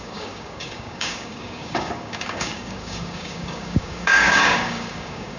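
The sheet-metal top cover of an Onkyo TX-SA605 AV receiver being handled and lifted off. A few small clicks, then a sharp knock about four seconds in, followed by a loud metallic scrape and rattle with a ringing tone lasting about half a second.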